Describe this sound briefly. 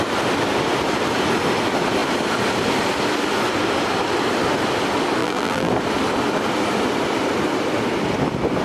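Freight train of flat wagons loaded with steel wire coils passing close at speed: a loud, steady rumble and rattle of wheels on the rails.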